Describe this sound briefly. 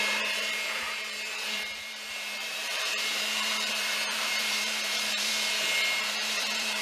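Corded handheld electric air blower running steadily at full speed with a constant motor hum and whoosh of air, blowing dry dust off a window air conditioner's coils.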